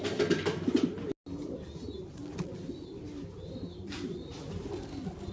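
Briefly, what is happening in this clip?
Shami pigeons cooing, a low warbling coo repeated over and over.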